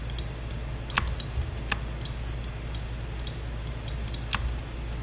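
A handful of separate, sharp clicks of a computer mouse and keyboard as vertices are picked and snapped in a 3D modelling program, over a steady low hum.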